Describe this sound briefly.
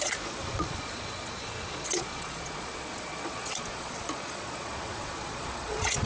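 A metal tablespoon clicking lightly against a plastic watering can and bottle neck as liquid fertilizer is measured out spoonful by spoonful, about eight sharp little clicks at irregular intervals.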